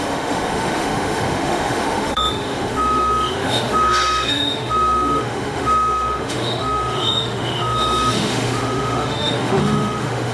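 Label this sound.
reversing alarm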